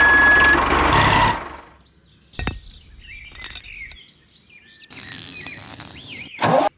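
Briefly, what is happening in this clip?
Small tractor engine running steadily.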